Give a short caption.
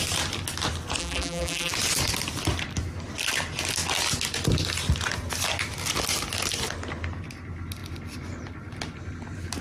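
Thin clear plastic bag crinkling and rustling as it is handled.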